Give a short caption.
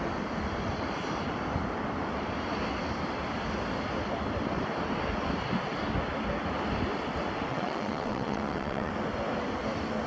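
Distant steady roar of a Boeing 787 Dreamliner's twin jet engines as the airliner rolls along the runway.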